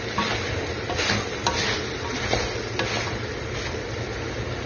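Wooden spoon stirring and scraping chicken pieces around the bottom of an aluminium pressure cooker in a few irregular strokes, over a steady sizzle of the chicken frying. The scraping loosens the browned bits stuck to the pan so they don't burn.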